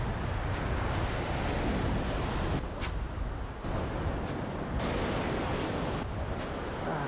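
Ocean surf washing steadily against the shore, with wind buffeting the microphone.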